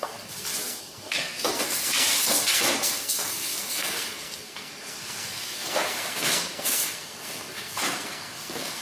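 Sheet of kraft paper rustling and a long wooden ruler sliding and scraping across it, as the paper is handled and marked out on a table. There are irregular swishes and a few light knocks as the ruler is shifted and set down.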